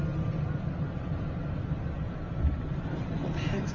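Steady low rumble of a vehicle driving along a road, with a soft thump about two and a half seconds in.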